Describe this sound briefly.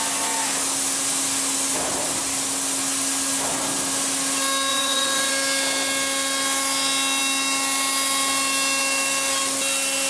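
Five-axis milling machine's spindle running as it mills the teeth of a gear: a steady whine made of several tones over a cutting hiss.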